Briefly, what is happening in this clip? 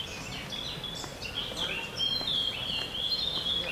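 Birds chirping and singing in the trees over a steady outdoor background hum.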